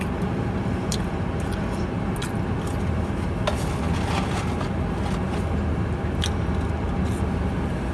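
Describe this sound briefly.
Close-up eating sounds: chewing a fast-food burger, with scattered soft clicks, crunches and a paper-wrapper rustle, over a steady low hum in the car.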